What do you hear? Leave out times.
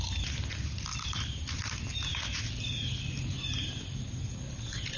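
A coyote chewing raw broccoli: irregular crunches and snaps as it bites off pieces.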